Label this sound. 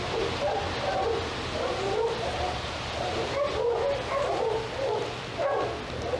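dog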